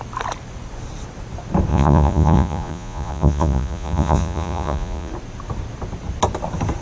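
Handling noise aboard a plastic kayak: low rumbling and light knocks as a fishing rod and reel are handled, with a few sharp clicks, one about half a second in and another near the end.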